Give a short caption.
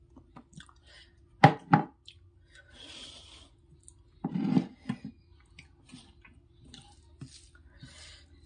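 Eating rice and vegetable curry by hand from a steel plate: fingers squishing and mixing the food.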